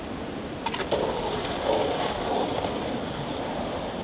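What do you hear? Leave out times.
Skateboard on concrete.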